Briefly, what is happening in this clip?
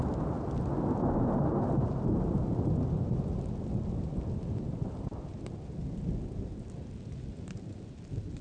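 A long, low rumble of thunder with rain. It swells several times.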